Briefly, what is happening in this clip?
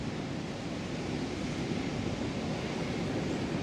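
Steady, even rushing noise of outdoor street ambience, with no distinct events.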